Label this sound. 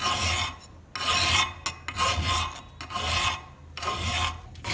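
hand file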